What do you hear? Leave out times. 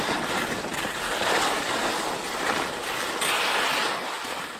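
Skis sliding and scraping over snow, a hiss that swells and fades with each turn, with wind buffeting the microphone.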